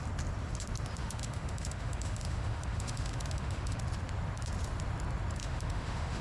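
Wood fire crackling in scattered sharp snaps, over a steady low rumble of wind on the microphone.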